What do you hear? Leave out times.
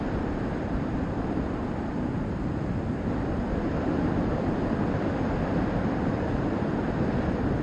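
Wind rushing over the microphone of a camera on a paraglider in flight.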